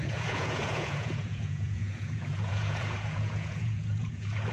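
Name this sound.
ocean waves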